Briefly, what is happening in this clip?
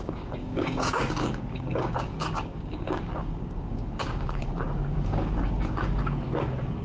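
A person chewing and biting into crunchy food, papaya salad with mixed seafood, with irregular wet crunches and clicks throughout and a few louder crunches scattered through.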